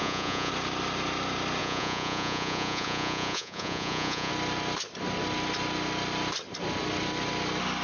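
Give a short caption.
An engine running steadily at a constant speed.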